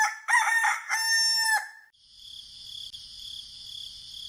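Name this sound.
rooster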